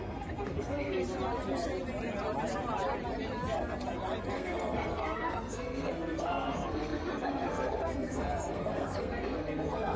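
Crowd of people chattering, with many voices overlapping in a steady babble and no single speaker standing out.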